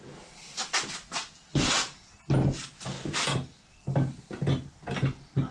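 Spreader parts being handled during assembly, with the hitch assembly picked up and fitted. It makes a run of about a dozen irregular knocks and clinks, the loudest about one and a half to three seconds in.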